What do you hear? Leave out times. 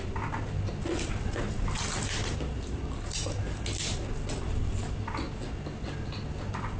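Close-up chewing of crispy deep-fried chicken with a cornflour-and-oat coating: irregular crisp crunches.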